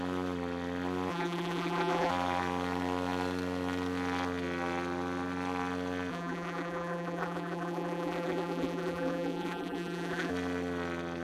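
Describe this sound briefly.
A Lake amphibian's pylon-mounted pusher engine and propeller, heard from the cockpit.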